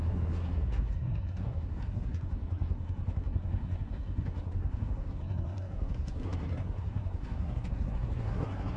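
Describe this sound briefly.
Small engine of a motorised three-wheeled tuk tuk running steadily under way, a low, rapidly pulsing putter heard from the passenger seat of the open cab.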